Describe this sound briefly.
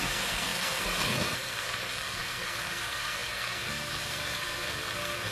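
Bananas frying in melted caramel in a nonstick skillet: a steady sizzling hiss.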